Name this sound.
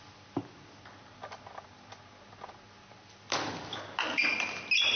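table tennis ball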